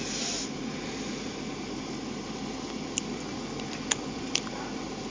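Steady room hiss and hum, with a short breathy hiss at the start and four faint, sharp clicks in the second half.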